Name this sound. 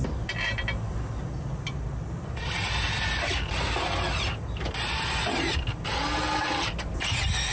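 ratchet wrench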